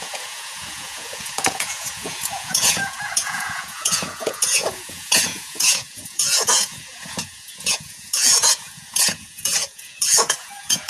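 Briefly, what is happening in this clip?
Spatula scraping and tapping against a metal karahi as vegetables and greens are stirred while they fry, over a low sizzle.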